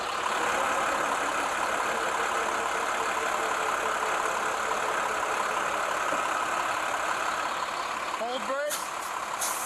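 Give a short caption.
A heavy tow truck's engine running steadily to drive its hydraulic winch, pulling a stuck utility truck out on the cable.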